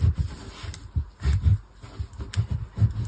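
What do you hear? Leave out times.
Hands handling a doll and tying an elastic band around the bottom of its ponytail: irregular soft clicks, rustles and low knocks from fingers, hair and doll body near the microphone.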